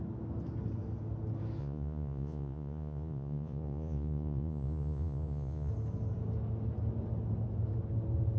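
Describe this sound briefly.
Steady low hum of an idling engine, with a few faint clicks over it.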